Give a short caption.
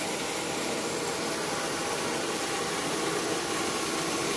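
Small rice milling machine running steadily.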